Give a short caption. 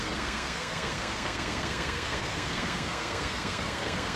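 Steady rain falling, a constant even hiss with no distinct drops or other events standing out.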